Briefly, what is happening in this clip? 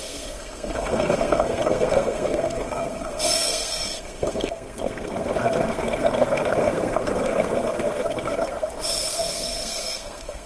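Scuba diver breathing through a regulator underwater.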